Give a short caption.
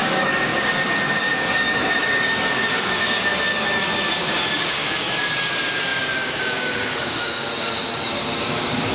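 Boeing 747-400 freighter's four jet engines at takeoff power as it climbs away.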